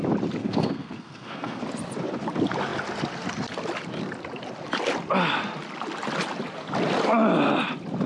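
Water sloshing and splashing against a plastic fishing kayak's hull, with wind buffeting the microphone and a few sharp splashes.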